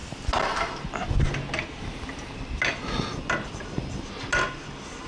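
Knocks and clacks of a CR-10S 3D printer's aluminium-extrusion frame being handled and shifted on a wooden table: about five sharp knocks spread over the few seconds, with rustling handling noise between them.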